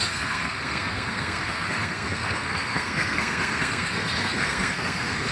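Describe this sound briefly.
Freight train rolling past: the diesel locomotive's low engine hum as the last unit goes by, giving way to the steady rumble and clickety-clack of the freight cars' wheels on the rails.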